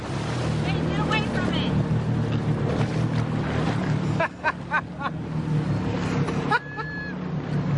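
Jet ski engine running steadily with water rushing and splashing around the hull, and a few short knocks about halfway through.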